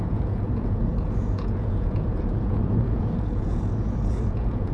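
Car driving at steady speed, heard from inside the cabin: a constant low rumble of engine and road noise.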